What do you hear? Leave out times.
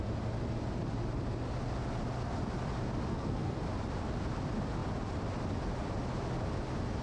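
Motorcycle engine running at a steady cruise, its low note holding even under heavy wind rush buffeting the action camera's microphone.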